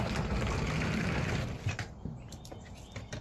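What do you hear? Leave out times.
Charcoal being poured into a smoker.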